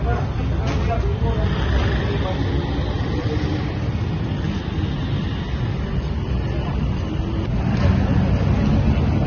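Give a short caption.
Steady low rumble of road traffic with people talking indistinctly in the background.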